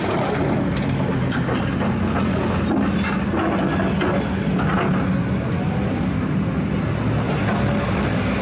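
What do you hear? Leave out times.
Kobelco SK200-10 excavator's diesel engine running steadily under work.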